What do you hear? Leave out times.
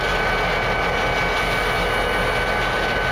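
EMD GP38-2 diesel-electric locomotives, each with a 16-cylinder two-stroke engine, running steadily close by, with a constant hum and hiss and a steady whine on top.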